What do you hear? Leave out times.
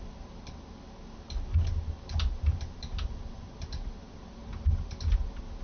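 Computer mouse and keyboard clicking irregularly while modelling, with soft low thumps in between.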